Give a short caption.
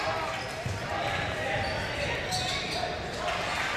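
Gym game ambience: many voices of players and spectators talking at once, with a basketball bouncing on the hardwood court now and then.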